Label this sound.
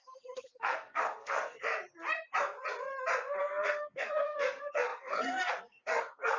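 dog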